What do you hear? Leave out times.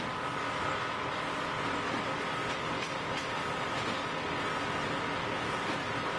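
YB-1500A automatic wire mesh welding machine running: continuous mechanical clatter as it feeds and welds steel wire into mesh, with a steady high whine running through it.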